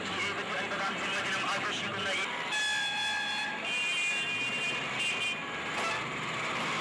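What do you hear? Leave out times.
Road traffic with vehicle horns sounding several times over a steady rumble of passing vehicles, mixed with voices.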